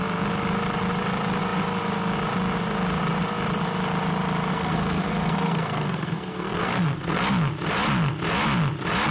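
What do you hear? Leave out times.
Ducati Desmosedici GP5 990cc MotoGP V4 engine running loud at a high idle.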